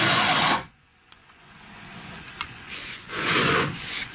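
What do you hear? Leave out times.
Angle grinder converted into a homemade belt sander, running with no load: a click.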